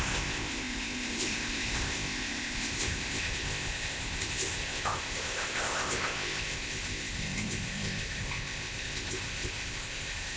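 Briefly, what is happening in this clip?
Bottle unscrambler and conveyor of a filling line running: a steady mechanical hum with frequent light clicks and clatter of empty plastic bottles.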